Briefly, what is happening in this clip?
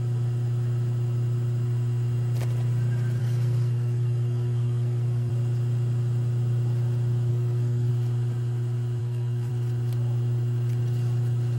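A steady low hum, with a few faint clicks from fabric and tape being handled.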